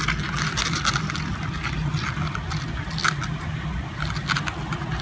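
Stag beetle scrabbling over paper while clutching a felt-tip marker: an irregular run of scratches and ticks from its claws and the pen tip on the paper, over a low steady hum.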